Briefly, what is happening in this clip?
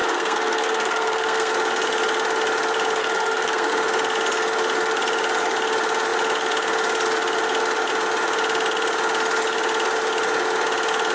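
Film projector running: a steady, even mechanical clatter with a constant hum underneath, unchanging throughout.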